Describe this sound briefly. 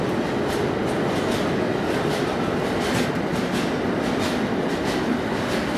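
Amtrak Amfleet passenger cars rolling past along the platform: a steady rumble and rush of the train, with the wheels clicking over rail joints many times.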